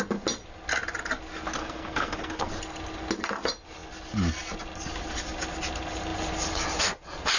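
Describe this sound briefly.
Metal clamps and hand tools clinking and clattering on a workbench as a clamped setup is loosened and taken apart, with scattered sharp knocks of hard pieces being set down. A low steady hum runs underneath.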